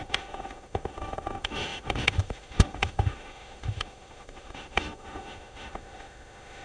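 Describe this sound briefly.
Wind buffeting the microphone of a boom-mounted action camera during a tandem paraglider's take-off run, a steady rumbling rush broken by a dozen or so sharp knocks.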